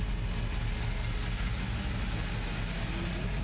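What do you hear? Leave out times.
Engines of classic cars and hot rods rumbling steadily as they drive slowly past at low speed, with the murmur of people talking in the background.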